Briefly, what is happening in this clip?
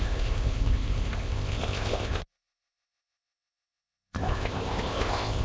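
Small waves lapping and washing against breakwater rocks under a low rumble of wind on the microphone.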